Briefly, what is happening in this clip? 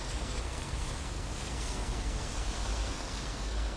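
Steady outdoor noise off a wet street.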